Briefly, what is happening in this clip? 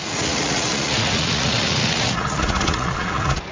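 A propeller fighter plane's engine drones loudly as it flies low over water.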